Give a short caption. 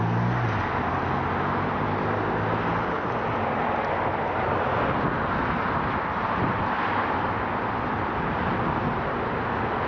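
Jet airliner engines: a loud, steady rush of engine noise.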